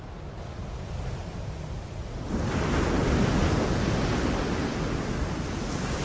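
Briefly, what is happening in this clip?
Sea waves breaking and washing onto a shore in repeated surges.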